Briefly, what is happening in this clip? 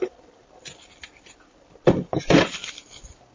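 Spatula scraping and tapping against a frying pan while food is stirred, in short scattered strokes, with a few louder knocks and clatter of kitchen things later on.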